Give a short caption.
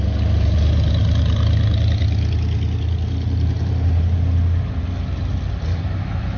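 Cars driving away one after another, their engines idling and accelerating.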